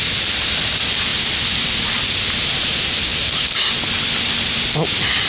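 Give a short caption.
A mosquito whining steadily close to the microphone over a steady outdoor hiss.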